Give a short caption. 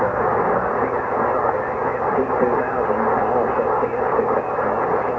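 A distant ham operator's voice received on 40-metre single sideband, played through the Kenwood TS-180S transceiver's speaker. The speech is thin, with no highs, under a steady hiss of band noise.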